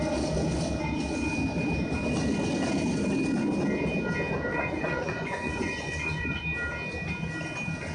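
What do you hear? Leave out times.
Railroad grade-crossing bells ringing steadily as a freight train approaches.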